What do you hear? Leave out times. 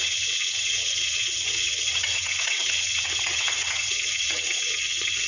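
Hot oil sizzling steadily around mustard and cumin seeds frying in a pot, the tempering for a sambar, with a few faint pops.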